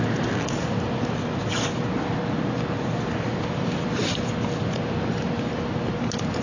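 Vinyl electrical tape being pulled off the roll and wrapped around a spark plug wire: two short peeling rasps and a few light clicks, over a faint steady hum.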